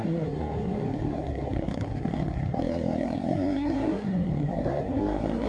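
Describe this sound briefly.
Motocross dirt bike engine heard close up from on the bike, revving hard and dropping back over and over as the rider accelerates, shifts and slows for the track's turns.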